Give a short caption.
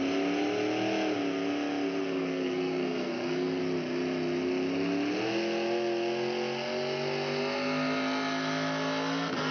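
V8 engines of hot rod pulling tractors at full throttle under load, dragging a weight-transfer sled. The engine note wavers and sags with the load.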